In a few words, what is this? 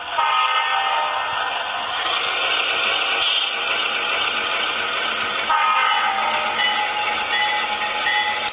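model train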